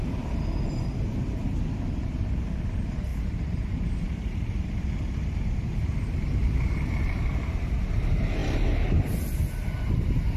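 Busy road traffic rumbling past: cars, a double-decker bus and a lorry, with a short hiss of a heavy vehicle's air brakes about nine seconds in. The sound cuts off abruptly near the end.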